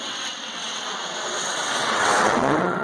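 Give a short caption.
Blue Angels F/A-18 Hornet jet flying low overhead on its landing approach.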